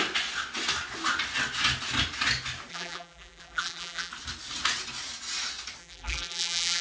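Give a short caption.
Scissors cutting a paper sewing pattern along its outline, with the paper rustling and sliding as it is handled. The sound is faint and comes in irregular stretches.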